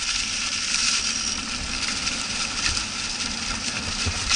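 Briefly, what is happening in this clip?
Mountain bike rolling fast over a dry, leaf-covered dirt trail: tyres crunching through the leaves, with a constant clatter of the chain and bike parts rattling over the bumps.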